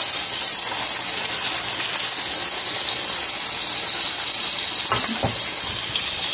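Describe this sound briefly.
Cornmeal-battered crappie fillets frying in hot oil in a pan, a steady sizzling hiss.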